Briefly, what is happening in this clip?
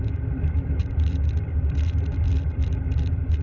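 Steady wind rumble and road noise on a handlebar-mounted GoPro Hero's microphone while cycling along a road, with frequent sharp clicks and rattles.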